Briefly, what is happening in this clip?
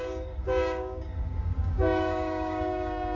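Diesel locomotive air horn sounding a long series of blasts, some long and some short, with several tones at once. The low rumble of the moving train runs underneath.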